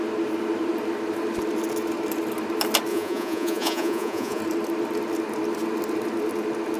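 Handling of paper and steel scissors on a perforated metal workbench: a few sharp clicks about two and a half and three and a half seconds in as the scissors are picked up, then faint rustling and snipping of paper. A steady low hum runs underneath.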